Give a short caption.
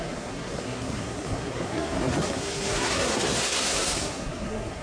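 Sea surf breaking and washing over a rocky shoreline.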